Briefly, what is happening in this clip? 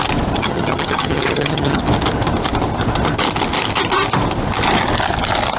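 Plastic trash bags and cardboard food boxes rustling and crinkling as a reach-grabber pokes and pulls through dumpster contents, over a steady low rumble.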